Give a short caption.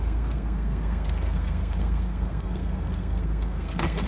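Boat engine running steadily at slow trolling speed, a constant low drone.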